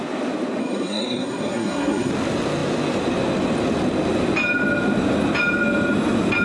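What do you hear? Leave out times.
Alstom Citadis 302 low-floor tram passing close by: the rumble of wheels on the rails swells as it draws near and runs past, over street traffic.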